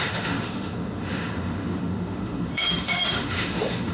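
Chopsticks and a ceramic plate clinking, one short sharp clatter about two and a half seconds in, amid quiet table handling noise.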